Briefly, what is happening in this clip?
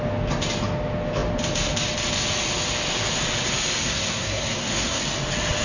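Arc welding on a steel trailer frame.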